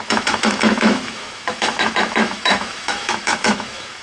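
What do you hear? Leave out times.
Plastic spoon stirring frying cabbage in a pot.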